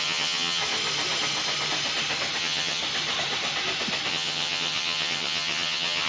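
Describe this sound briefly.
Steady hiss of escaping steam from a standing 1916 Glover steam logging locomotive.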